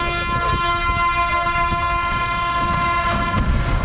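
A horn blowing one long steady note as the ship slides sideways off the launch ways. Near the end the note fades under a loud rush of water as the hull hits the river.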